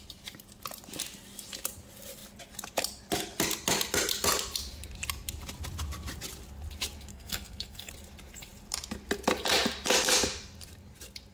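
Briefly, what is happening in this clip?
A recycled cleaning-powder paste mix being poured, falling in irregular crunchy, wet clumps, with three louder bursts.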